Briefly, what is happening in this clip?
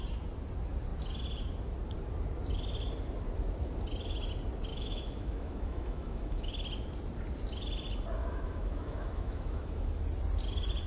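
Birds chirping.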